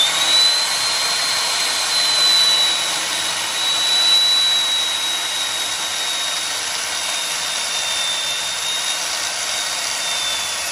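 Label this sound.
chainsaw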